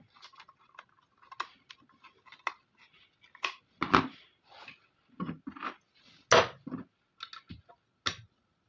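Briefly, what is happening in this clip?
Metal and wooden parts of a 12-bore double-barrel shotgun being handled and fitted together on a workbench: scattered clicks and knocks.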